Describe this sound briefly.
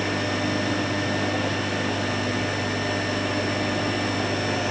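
Sugar pulverizer grinding mill running steadily, a loud even whir with a high whine.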